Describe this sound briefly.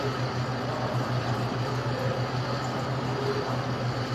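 Tap water running steadily into a metal strainer of dried flower petals over a steel sink, over a steady low hum.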